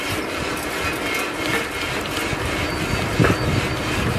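Riding noise from a beach cruiser bicycle: wind rumbling on the microphone, tyres rolling on asphalt and a light rattle from the bike, with a brief louder bump about three seconds in.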